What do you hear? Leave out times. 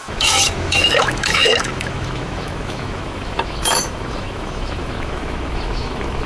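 Kitchen sounds of liquid being poured and stirred, with scattered sharp clinks and knocks of utensils against pots and dishes. A steady hiss of running liquid starts and stops abruptly.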